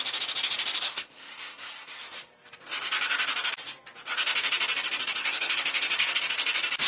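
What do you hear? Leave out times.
Hand block sanding of Rage Ultra body filler on a car fender.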